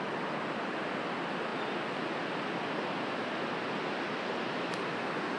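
Steady rushing of a whitewater mountain river's rapids, with a single short click near the end.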